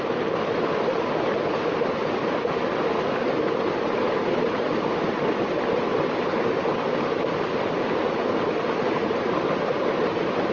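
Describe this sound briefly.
Small waterfall on a rocky forest stream, water pouring over rocks into a shallow pool: a steady rush with occasional small splashes.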